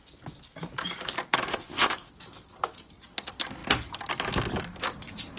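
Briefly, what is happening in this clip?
A door being unlocked and opened: a run of clicks, rattles and knocks.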